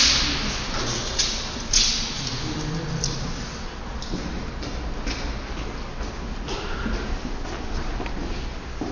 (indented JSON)
{
  "title": "bönen, förderturm, machine hall",
  "description": "inside the former coal mine tower hall - a big metal plate being moved, steps and the sound of a metal measure tape\nsoundmap nrw - social ambiences and topographic field recordings",
  "latitude": "51.59",
  "longitude": "7.75",
  "altitude": "70",
  "timezone": "Europe/Berlin"
}